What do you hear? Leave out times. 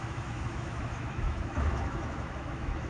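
Steady low road and engine rumble heard inside a moving car.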